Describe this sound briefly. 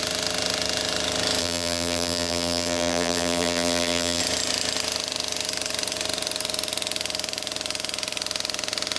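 Corded electric mini breaker (demolition hammer) hammering without pause as it breaks up the asphalt road surface, over a steady motor whine.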